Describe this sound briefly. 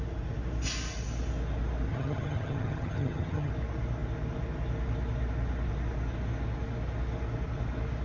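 A heavy diesel truck engine idles with a steady low rumble, heard from inside the cab.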